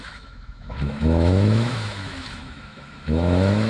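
Lada Niva's engine revved twice in short bursts about two seconds apart, the pitch climbing in each, while the car is bogged in a ditch.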